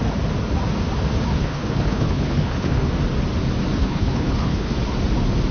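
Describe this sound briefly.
Water rushing steadily through a small sluice weir and churning into a stone basin below, a loud continuous rush with no breaks.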